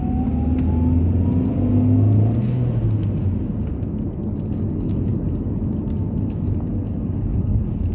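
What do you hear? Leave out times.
Car engine and road rumble inside the cabin while driving.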